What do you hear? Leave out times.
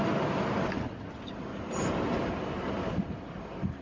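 Embraer 175 jet on its landing roll, heard in the cockpit.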